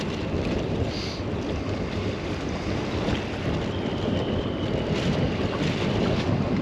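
Wind buffeting the microphone over choppy water, with small waves splashing around the boat.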